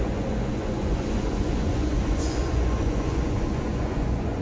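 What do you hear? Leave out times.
MTR M-train electric multiple unit pulling away along the track: a loud, steady rumble of wheels on rail.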